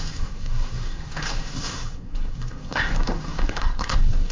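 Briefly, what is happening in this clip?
Plastic shrink-wrap crinkling and tearing as it is stripped off a sealed trading-card box, with a couple of dull thumps as the cardboard box is handled.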